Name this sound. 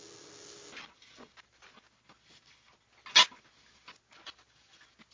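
MIG welding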